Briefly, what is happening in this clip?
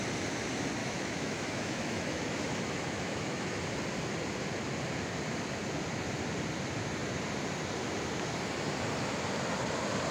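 Fast mountain river rushing over boulder rapids, a steady, even wash of water noise.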